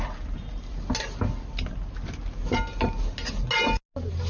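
Hot soup with cabbage and meatballs poured from one stainless steel pot into another, splashing at first, then several light metal clinks of pot rims and chopsticks, each ringing briefly.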